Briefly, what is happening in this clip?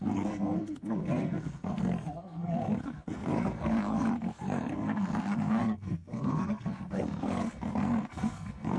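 A lion and a tiger roaring and snarling as they fight, in a loud, unbroken run of growls and roars.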